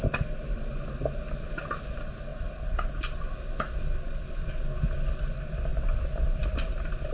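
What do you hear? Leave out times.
Underwater ambience heard through a camera: a steady low rumble with many scattered sharp clicks and crackles.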